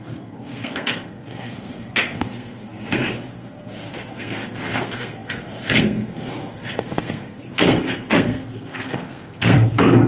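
PVC electrical conduit pipe knocking and scraping against a brick wall and loose brick rubble as it is held and positioned: a series of irregular knocks and clatters, the loudest cluster near the end.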